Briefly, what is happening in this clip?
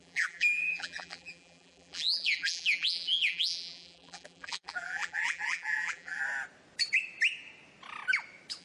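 Bird-of-paradise calling: a busy run of loud squawks and sharp chirps, many in quick series of falling notes, with brief pauses between phrases.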